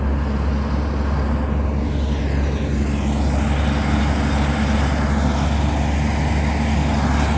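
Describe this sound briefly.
Komatsu D85A-18 crawler bulldozer's diesel engine running steadily with a deep, even hum while the dozer works earth.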